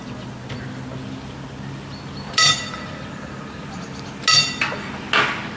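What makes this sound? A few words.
crossing bell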